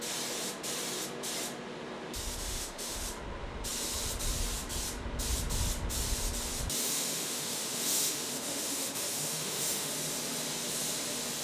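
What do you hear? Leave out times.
Compressed-air paint spray gun hissing in many short bursts as the trigger is squeezed and released while the tractor is sprayed.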